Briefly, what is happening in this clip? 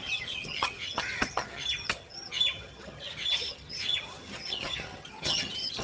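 Small birds chirping in many short, high, repeated calls, with a few sharp claps or wing flaps among them.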